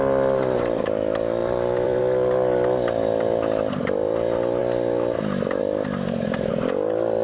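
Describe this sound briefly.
Motorcycle engine heard from the rider's seat while riding off-road.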